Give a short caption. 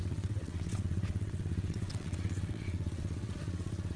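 Komodo dragons feeding on a goat carcass: scattered faint crunching and tearing clicks as they bite and pull at the meat and bone, over a steady low hum.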